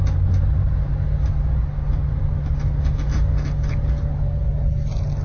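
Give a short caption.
Steady low rumble of a moving road vehicle heard from inside the cabin, with scattered light clicks and rustles.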